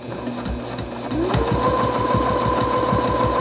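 Juki TL-2010Q home sewing machine stitching through a quilt sandwich with a ruler foot. It starts slowly, then about one and a half seconds in its motor whine rises and settles into a fast, steady run of needle strokes.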